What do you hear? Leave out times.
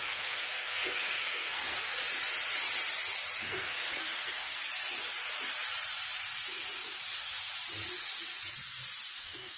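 Elephant foot yam pieces frying in oil and spices in a pan: a steady sizzle with scattered scrapes and taps of a spatula as they are stirred.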